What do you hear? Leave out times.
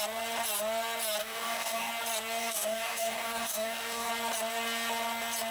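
Drill Doctor 500X drill-bit sharpener's motor running while a badly worn bit is turned against its grinding wheel.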